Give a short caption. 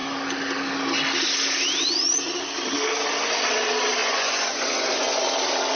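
1962 Electrolux Model C-A canister vacuum running with a steady hum, driving the air turbine of an Electrolux Turbo Rug Washer, a high-speed turbine geared down to turn the brush slowly.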